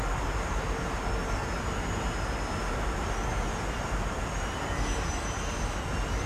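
Brushless electric motor and propeller of a small foam RC 3D aerobatic plane (Emax 2206 1500 kv motor with an APC 8×4.1 3D prop) whining overhead, the pitch rising and falling as the throttle changes, over a steady low rumble of wind on the microphone.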